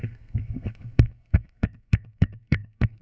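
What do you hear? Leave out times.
Sea water lapping and slapping against a camera held right at the water's surface.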